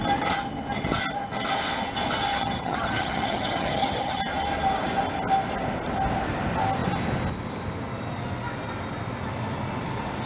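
A CAF Urbos tram passes close by with a steady high-pitched whine and squeal over the running noise. About three-quarters of the way through, the sound cuts abruptly to a duller street rumble as another tram approaches.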